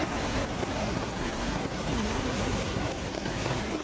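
Muddy floodwater rushing and churning out of a farm pond's outlet into a gully: a loud, steady rush, from a pond overflowing after a night of heavy rain. Rain falls over it.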